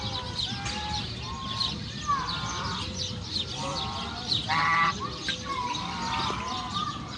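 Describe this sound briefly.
Mixed bird calls from a flock of waterfowl and small birds: geese honking again and again, over continual high chirping.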